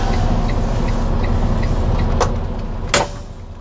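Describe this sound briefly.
Steady low rumble of a semi-truck inside the cab.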